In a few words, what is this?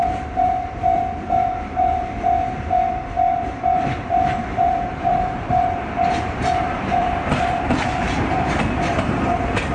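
level crossing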